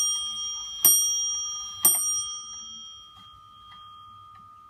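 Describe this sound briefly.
Bell of a Warmink Friese tailed wall clock striking.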